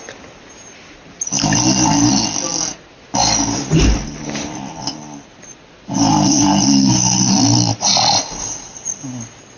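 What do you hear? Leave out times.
A person snoring.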